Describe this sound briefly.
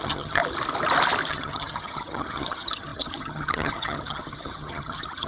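Kayak paddle strokes in calm river water: the blades dip and pull at an uneven pace.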